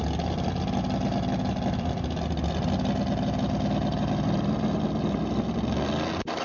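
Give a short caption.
Drag-racing car engines running hard at full throttle.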